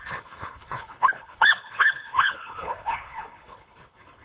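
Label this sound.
dog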